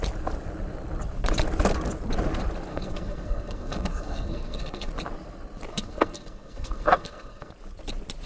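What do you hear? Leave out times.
Enduro mountain bike rattling down a rocky trail: tyres crunching over gravel and rock, with frequent knocks and clatters from the bike.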